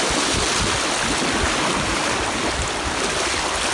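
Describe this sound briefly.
Sea waves washing against shoreline rocks, with wind on the microphone.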